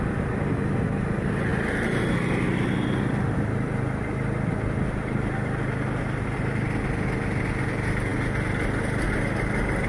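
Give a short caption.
Motor vehicle engine running steadily.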